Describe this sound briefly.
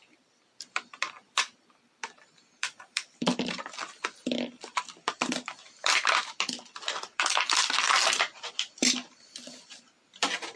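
Clear plastic toy packaging crinkling and tearing as the Beyblade parts are pulled free.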